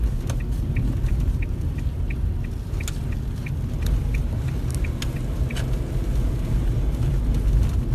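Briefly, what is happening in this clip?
Car driving along a road: steady low rumble of engine and road noise.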